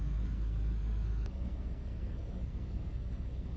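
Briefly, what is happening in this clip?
Steady low rumble of a bus cabin while riding: engine and road noise heard from inside.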